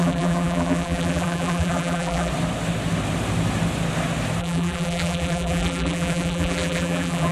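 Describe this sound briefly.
Passenger hovercraft's engines and twin ducted propellers running under power with a loud, steady drone over the hiss of its air cushion and spray as it comes in over the water.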